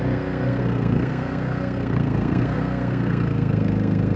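Longtail mud motor's small gas engine running at speed, its propeller biting right at the water's surface. The engine note wavers for the first couple of seconds, then holds steady.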